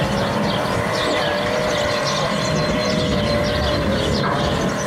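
Small birds chirping and singing in quick short notes over a steady low hum and outdoor ambience.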